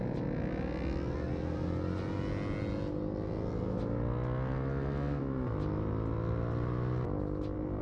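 Motorcycle engine pulling up through the revs as the bike accelerates, its pitch climbing slowly for about five seconds, then dropping sharply at a gear change and climbing again, over a steady hiss.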